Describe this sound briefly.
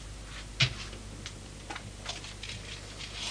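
Small, irregular clicks and taps of a watchmaker's hand tools and metal parts on the workbench as he fits a pin.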